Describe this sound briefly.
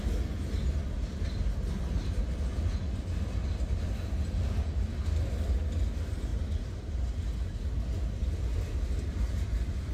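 Freight cars of a Norfolk Southern manifest train rolling past: a steady rumble of steel wheels on the rails.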